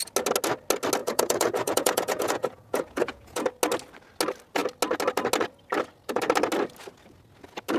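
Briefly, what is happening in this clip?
Hand tools working on the metal of an old car's engine bay: scraping, clicking and tapping in quick runs broken by short pauses.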